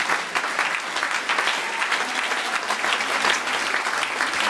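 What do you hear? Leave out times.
Opera audience applauding in a standing ovation: dense, steady clapping from a large hall full of people.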